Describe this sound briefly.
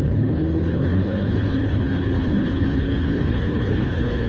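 Big-block V8 of a dirt modified race car running hard at racing speed, its engine note rising and falling a little through the laps.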